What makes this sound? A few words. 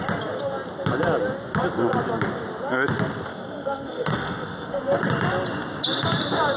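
basketball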